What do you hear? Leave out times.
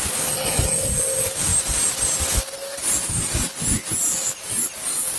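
Handheld angle grinder spinning up and grinding a fresh weld on steel, a steady high whine over the scraping hiss of the disc on metal.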